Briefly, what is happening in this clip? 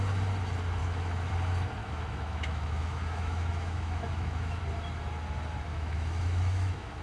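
Heavy earthmoving machine's diesel engine running, a deep steady drone whose pitch shifts a few times.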